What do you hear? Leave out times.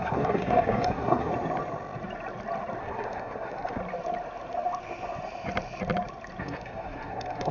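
Scuba diver breathing through a regulator underwater.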